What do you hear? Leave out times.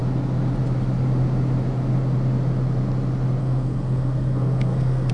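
Cabin noise of a Cessna Conquest twin turboprop in flight: a steady deep propeller drone with a rush of engine and airflow noise over it, heard from inside the cabin.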